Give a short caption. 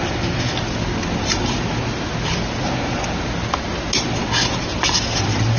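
Cardboard health dial being handled and put together by hand: faint rubbing of thick cardboard discs with a few small clicks.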